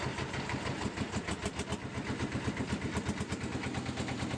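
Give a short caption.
Engine of a klotok riverboat running under way, a rapid, even put-put knocking that carries on steadily, the noise the boat is named for.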